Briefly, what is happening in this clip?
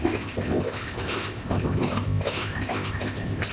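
Sri Lanka Railways diesel multiple-unit passenger train passing close by, its wheels clicking over the rail joints under a steady low engine drone.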